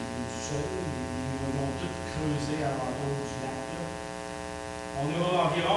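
Steady electrical mains hum with many overtones, under faint, indistinct speech that grows louder near the end.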